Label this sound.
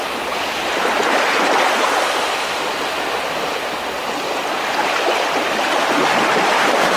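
waves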